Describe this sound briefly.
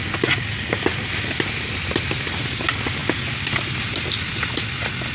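A kitchen knife chopping meat against a banana leaf.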